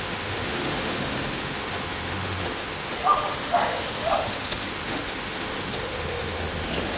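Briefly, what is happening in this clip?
Steady rain falling.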